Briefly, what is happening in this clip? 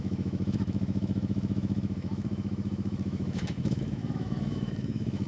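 Motorcycle engine running steadily under way.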